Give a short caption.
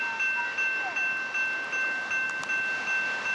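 Norfolk Southern GE Dash 9 diesel locomotives, their 16-cylinder engines working under power and blowing smoke, as an intermodal train pulls off a siding.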